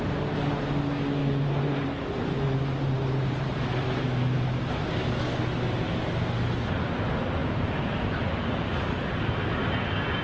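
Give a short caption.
Jet airliner departing: a loud, steady roar of engines at takeoff thrust.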